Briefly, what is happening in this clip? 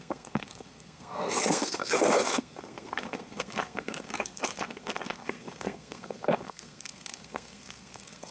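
Close-miked eating of thick curry udon: several clusters of loud, short slurping bursts as noodles are drawn in.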